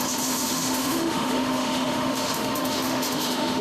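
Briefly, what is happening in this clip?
Guinea pig chewing at its feeder.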